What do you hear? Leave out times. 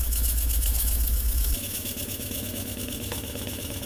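Bare brass watch case, its chrome plating stripped, being sanded by hand with abrasive paper.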